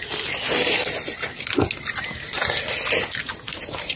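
Roasted chicken being eaten and pulled apart: quiet crunching and tearing, with scattered small clicks.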